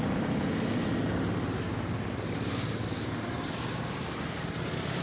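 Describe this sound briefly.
A procession of motorcycles, mostly large cruisers and touring bikes, riding past one after another with their engines running loud.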